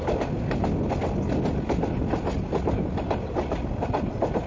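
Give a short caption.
Local passenger train running along the track, heard from a moving coach: a steady rumble with rapid clickety-clack of the wheels over the rails.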